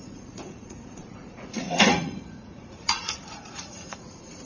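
Metal spatula scraping and clinking against a frying pan and a steel plate as a cooked paratha is lifted out: scattered short clicks and scrapes, the loudest scrape about one and a half seconds in.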